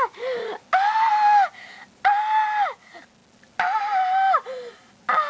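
A girl's high-pitched squeals without words: about five long held notes, each ending in a drop in pitch, with a few short ones between and brief gaps.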